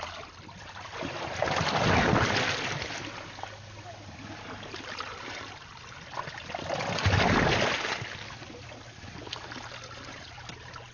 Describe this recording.
Iles du Frioul (Marseille), entre les rochers...